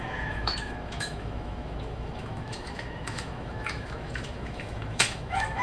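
Cooked crab being broken apart by hand: a few sharp cracks and snaps of shell, the loudest about four and a half seconds in. A chicken clucks in the background near the end.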